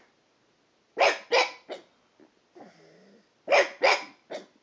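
Pug barking at a cat in short, sharp bursts: three quick barks about a second in and three more near the end, with a quieter low grumble between the groups.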